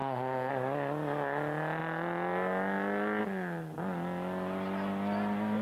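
Peugeot 106 rally car's engine revving hard under acceleration. Its pitch climbs for about three and a half seconds, drops sharply at an upshift, then climbs again.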